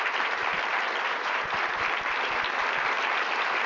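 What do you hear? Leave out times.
Audience applauding, a loud, even, sustained clapping with no break.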